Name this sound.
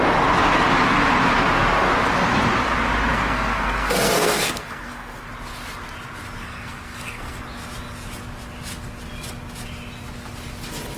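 towel wiping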